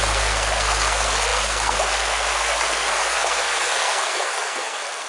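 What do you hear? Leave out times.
Shallow stream running and splashing over a low line of rocks, a steady rushing.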